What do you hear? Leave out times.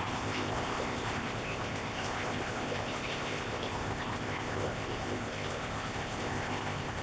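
Steady rushing wash of harbour water against concrete breakwater blocks as a large container ship passes close by, with a faint steady hum underneath.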